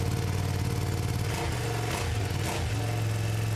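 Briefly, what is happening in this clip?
Ducati Panigale V2's 955 cc Superquadro twin-cylinder engine running steadily on its stock exhaust.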